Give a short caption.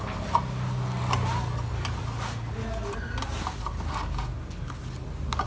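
Cardboard boxes and plastic packaging being handled while unpacking.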